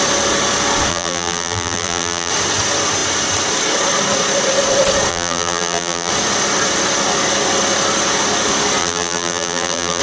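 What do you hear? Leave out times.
2016 Audi S4's supercharged 3.0-litre V6, with a stage 1 tune and aftermarket intake, running under way and heard from beneath the engine: a steady mix of engine, supercharger and road noise.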